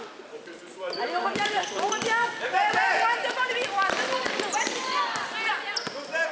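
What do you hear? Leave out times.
Basketball game in a gym: a basketball bouncing on the court amid indistinct shouts and calls from players, coaches and spectators, all echoing in a large hall.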